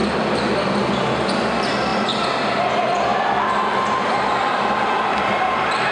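Live basketball game in a large arena: the ball bouncing on the court under a steady, loud crowd din.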